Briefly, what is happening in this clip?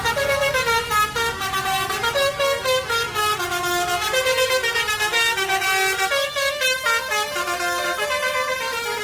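Tour-bus 'telolet basuri' multi-tone horn playing a quick tune.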